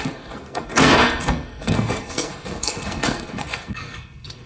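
Plastic front bumper fascia trim of a GMC Sierra being pulled loose by hand: one loud pop as it comes free about a second in, then a few lighter plastic knocks.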